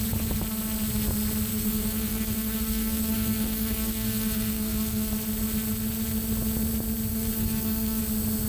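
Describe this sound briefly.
Motor and propeller of a radio-controlled model plane in flight, heard through its onboard camera, running with a steady droning hum.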